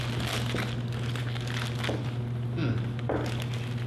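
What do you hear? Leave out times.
Clear plastic packaging bag crinkling and rustling in the hands as it is pulled open and the contents are worked out, with irregular crackles throughout.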